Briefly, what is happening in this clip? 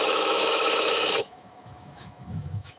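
A thin pointed turning tool scoring a small mark into the centre of a wooden bowl's base as it spins on a lathe.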